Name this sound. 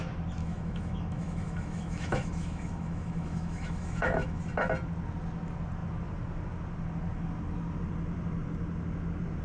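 paint marker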